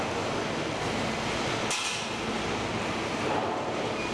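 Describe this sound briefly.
Food-factory production floor noise: a steady machine hum with frequent knocks and clatter of plastic trays and metal racks being handled.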